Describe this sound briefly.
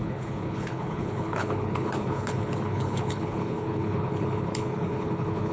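Prestinox 680 Auto slide projector switched on.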